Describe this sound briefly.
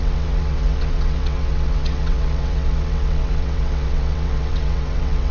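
Steady electrical hum made of several constant tones, with a few faint clicks scattered through it.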